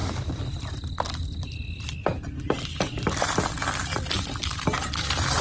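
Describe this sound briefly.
Hands working potting mix: rustling in a plastic potting-mix bag and soil being pressed into a pot.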